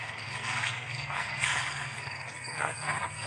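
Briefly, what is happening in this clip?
Frogs croaking and insects chirping in a steady, fast-ticking chorus, with scattered short louder noises over it.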